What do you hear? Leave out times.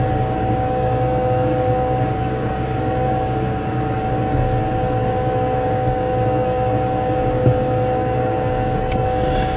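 Paint booth exhaust fan running with a steady hum, and a few light clicks as clips are pulled off a fabric-wrapped lure.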